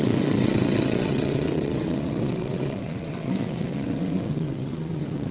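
Motor vehicle engine running in the background, fading gradually.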